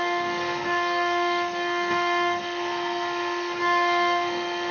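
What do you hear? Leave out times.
CNC router spindle whining at a steady high pitch while its bit cuts a rotating acrylic cylinder.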